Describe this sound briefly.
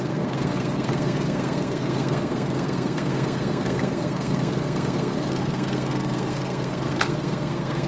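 Scania Omnidekka double-decker bus engine running steadily, heard from inside the passenger saloon.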